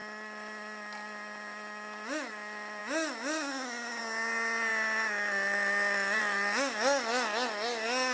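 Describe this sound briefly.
Traxxas Revo 2.5 RC monster truck's 2.5 cc nitro two-stroke engine revving up and down as it is driven, its high pitch rising and falling constantly.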